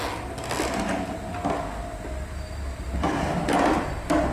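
Handling knocks on the juicer and its jug: a knock near the end, then a sharp click half a second later, over a low murmur.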